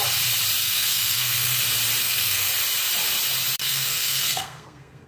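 Stovetop pressure cooker whistling: steam blasts out from under the weight valve in a loud, steady hiss for nearly five seconds, then stops. The cooker has come up to pressure, and each whistle is counted toward the five that cook the mutton.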